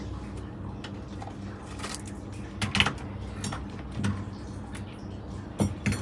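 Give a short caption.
Saxophone keys clicking as they are pressed and released by hand, pads tapping shut on the tone holes.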